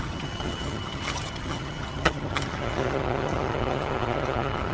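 Narrow-gauge passenger train car rolling along the track, heard from on board: a steady low rumble with scattered clicks and knocks from the wheels and running gear.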